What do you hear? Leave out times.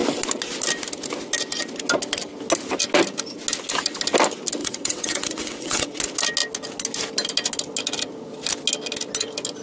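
Socket ratchet clicking in quick runs while the transmission pan bolts are tightened.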